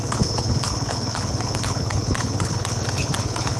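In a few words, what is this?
horse hooves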